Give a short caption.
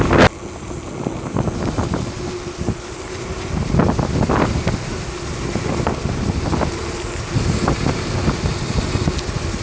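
Wind rushing over the microphone during a fast mountain-bike descent on asphalt, with tyre noise and short rattles and knocks from the bike.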